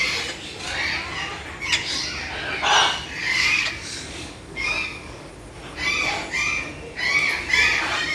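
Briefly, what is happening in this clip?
Many parrots calling, short loud calls one after another, some overlapping.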